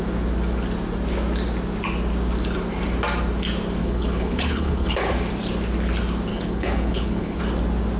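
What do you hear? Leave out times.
Close-miked eating: wet chewing and lip smacks, with occasional clinks of a metal spoon against a glass bowl, over a low, regularly pulsing hum.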